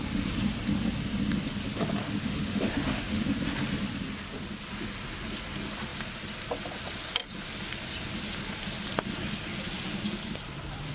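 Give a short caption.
Eggs and vegetables frying in a pan over a wood fire: a steady sizzle and hiss.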